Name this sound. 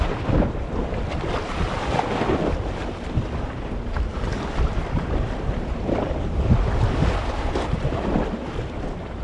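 ocean waves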